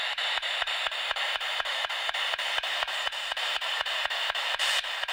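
Radio static hissing, cut by rapid, evenly spaced clicks as a radio scanner, a spirit box, sweeps through stations.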